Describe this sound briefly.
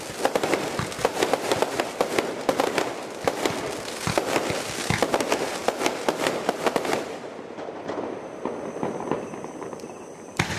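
Brocade Crown display fireworks cake firing shot after shot in rapid succession: launches and bursting shells follow each other closely.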